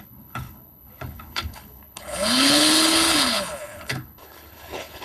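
Small electric motor of a homemade cardboard toy car switched on, rising quickly to a steady whine and winding down in pitch after about a second and a half as it is switched off. Light knocks and clicks from the cardboard body being handled come before and after.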